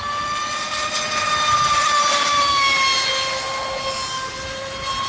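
Traxxas Spartan RC speedboat's brushless motor (4082 size, 1650kv, on a 6S battery) running at speed with a high-pitched whine. The whine grows louder about two seconds in as the boat runs close, then its pitch falls slightly.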